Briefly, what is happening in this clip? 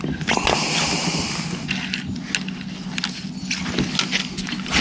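Handling noise on a fishing kayak: scattered sharp clicks and knocks.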